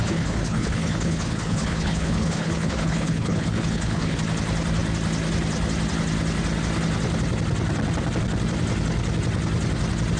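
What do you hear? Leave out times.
Bell UH-1 'Huey' helicopter in flight, heard from on board: its turbine engine and two-blade main rotor make a loud, steady drone with a strong low hum.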